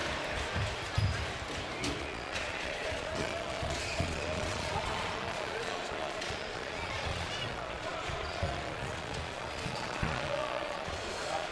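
A football being kicked and bouncing on an indoor sports-hall court, as scattered dull thuds over the steady murmur of a crowd and occasional shouts.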